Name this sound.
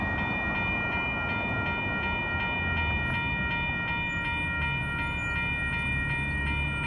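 crossing bell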